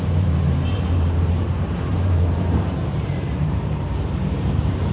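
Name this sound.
rumble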